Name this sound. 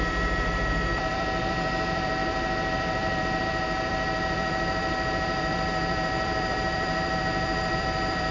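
helicopter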